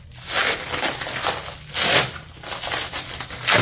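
Black plastic wrapping crinkling and rustling as hands pull it off an object, in several irregular bursts, the loudest near the end.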